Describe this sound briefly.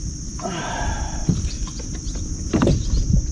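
Water splashing and sloshing beside a plastic kayak as a hooked fish is landed and handled.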